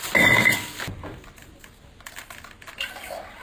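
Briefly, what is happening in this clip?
Kitchen utensils knocking and scraping in a stainless steel mixing bowl as okonomiyaki batter and cabbage are worked.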